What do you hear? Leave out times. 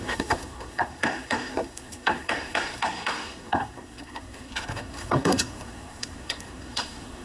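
Cordless drill running under load as it drills out spot welds in a steel bracket.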